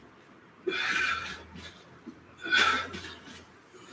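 A man breathing out hard twice from exertion during a warm-up drill, each breath about a second long.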